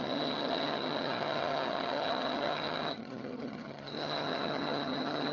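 A 150 mm, 240 W bench grinder running with a piece of metal held against its spinning abrasive wheel, giving a steady grinding noise with a high whine. A little past halfway the metal is lifted off for about a second, leaving only the motor and wheel spinning, then grinding resumes.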